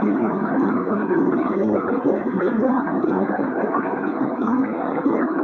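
Steady rushing noise of flowing river water, even and unbroken.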